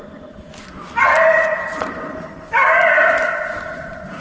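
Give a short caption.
Deer hounds baying on a running deer's trail: three long, drawn-out bays that each fade away, the sound of the pack in full cry chasing a doe.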